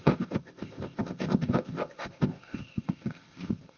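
Metal file scraping the cut end of a water supply pipe in quick, irregular strokes, deburring it so a SharkBite push-fit fitting will seal.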